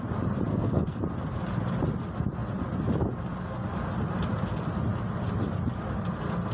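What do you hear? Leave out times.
TVS King Deluxe three-wheeler's engine running steadily under way, heard from inside the open cab along with road noise.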